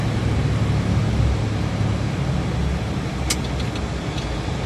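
Steady low rumble of road and engine noise heard from inside a moving car's cabin while cruising on a highway. A single sharp click comes about three and a half seconds in.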